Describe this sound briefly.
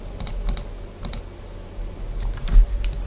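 Irregular clicking at a computer, small runs of quick sharp clicks with pauses between, as image squares are picked in a captcha.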